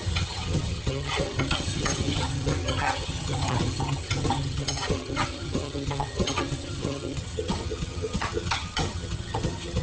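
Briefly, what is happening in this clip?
Meatballs sizzling in a frying pan, with a metal spoon clicking and scraping against the pan again and again as they are turned.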